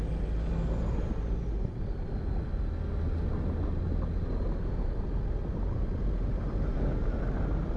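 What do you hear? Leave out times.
Loud wind noise on the microphone and low rumble from a camera mounted on the outside of a 4WD driving along dirt tracks.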